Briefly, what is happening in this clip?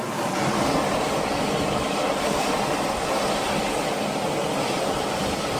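Man-made geyser erupting: a steady rush of water jetting up and falling back as spray.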